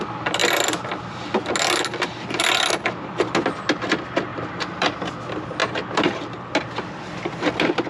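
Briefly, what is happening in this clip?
Screwdriver working screws out of a 50cc scooter's plastic front cover.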